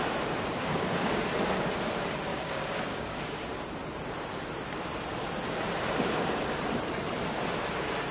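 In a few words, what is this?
sea waves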